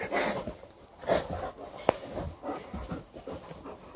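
Alaskan Malamute panting and snuffling in play, a few short breathy huffs, with one sharp click about halfway through.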